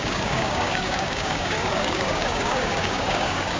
Albert Park Centre
Sounds of a fountain as auckland uni students celebrate their graduation